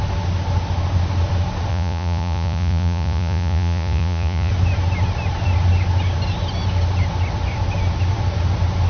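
A steady low rumble with a faint hum. From about halfway in comes a quick series of faint, high, short chirping bird calls.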